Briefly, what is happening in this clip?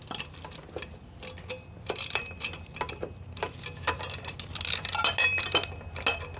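Ratchet wrench clicking in repeated runs of quick strokes, with sharp metallic clinks of tools and metal parts in between.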